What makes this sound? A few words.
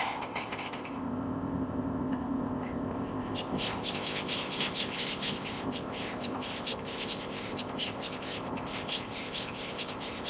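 whisking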